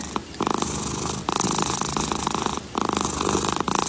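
Domestic cat purring loudly right at the microphone, a fast rattling pulse in stretches of about a second broken by short breaks between breaths.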